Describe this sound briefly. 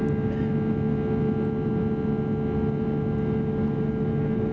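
Jet airliner cabin noise during takeoff and initial climb: the engines at takeoff thrust give a steady hum of several tones over a heavy low rumble.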